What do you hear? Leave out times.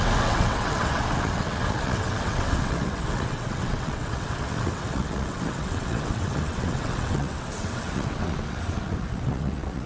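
Class 121 'bubble car' diesel railcar pulling out along a platform, its underfloor diesel engines running under power with steady wheel and rail noise, heard loud through an open window. A few sharp clicks come from the running gear along the way.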